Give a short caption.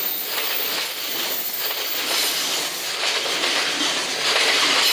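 An EF210 electric locomotive hauling a 26-car container freight train passes close by.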